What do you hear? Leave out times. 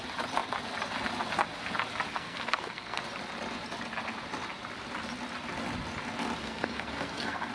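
A metal cart, a pram chassis carrying a metal tub, rattling and clattering as it is wheeled over rough asphalt.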